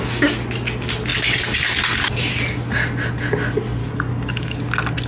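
Small clicks, taps and rustles of objects being handled on a table, busiest about one to two seconds in, over a steady low hum.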